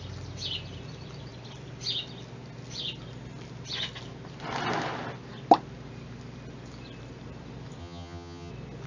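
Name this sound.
bird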